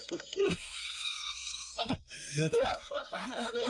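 Radio-studio laughter in rapid ha-ha pulses, then a thin high-pitched squeal about a second in and more laughter, ending in a drawn-out wailing voice.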